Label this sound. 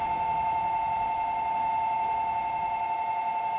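departure buzzer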